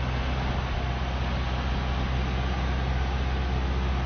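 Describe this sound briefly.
Hoa Mai light truck's diesel engine running steadily under load as the log-laden truck drives up a dirt track, a continuous low drone.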